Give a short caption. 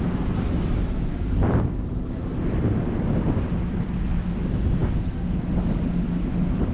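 Wind buffeting the microphone over the rush of the sea and a steady low hum from the Sunflower ferry's engines.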